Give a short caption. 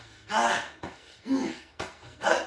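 A man breathing hard under exertion through a set of dumbbell reps.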